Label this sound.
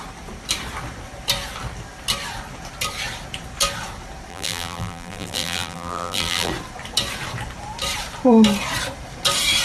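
spatula stirring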